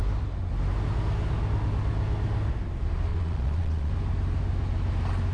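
A ferry's engine running steadily: a deep, even drone with a faint hiss above it.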